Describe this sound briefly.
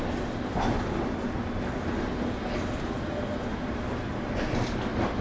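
Inside a London Underground S7 stock (Bombardier Movia) train car: steady rumbling running noise.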